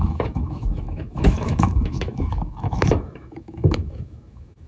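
Hands handling stiff electrical wires and a plastic smoke alarm: irregular rustling and crinkling, with three sharp plastic clicks.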